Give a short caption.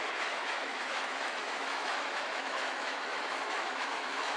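Freight train of flat wagons loaded with concrete sleepers rolling past, the wheels running over the rails in a steady, even noise.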